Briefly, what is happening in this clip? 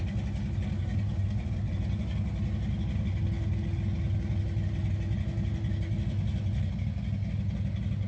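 The 1965 C10's LSX V8 idling steadily, a constant low engine note at an even level throughout.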